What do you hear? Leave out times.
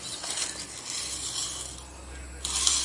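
Two bursts of rubbing, scraping noise.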